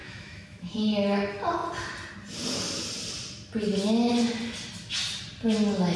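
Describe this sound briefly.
A woman's breathing and short voiced sounds of effort as she holds a yoga leg-lift, with hissing breaths between them.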